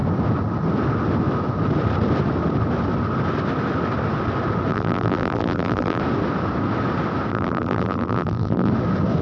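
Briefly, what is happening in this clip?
Wind buffeting the microphone on a moving motorcycle, over the steady run of its engine and tyres on the road, with a thin steady whine throughout.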